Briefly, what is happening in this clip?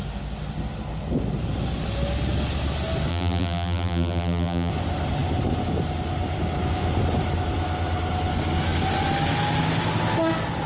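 Diesel locomotive hauling a passenger train, running loudly as it approaches, passes close by, and moves away. A thin whine rises slowly in pitch as it comes on, and the engine note shifts lower in the mix as it goes by.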